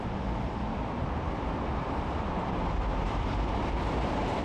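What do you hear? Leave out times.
Vehicle noise.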